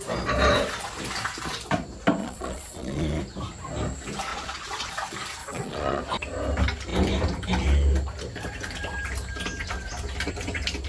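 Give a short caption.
A pig eating wet fermented feed from a concrete trough: irregular slurping and chomping.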